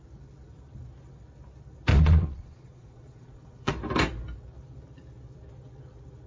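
A cupboard door shutting with a thump, then about two seconds later two quick clacks as a plate is set down on a glass-top stove. A low steady hum sits underneath.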